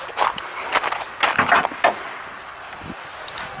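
Hood of a Renault Logan 2 being unlatched and raised: a few short, sharp clicks and knocks from the hood catch and lid, the sharpest about two seconds in.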